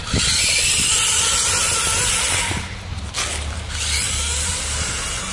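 Small electric motor and gearbox of a 1/24-scale Losi Micro rock crawler running as the truck drives, with a low thump near the end.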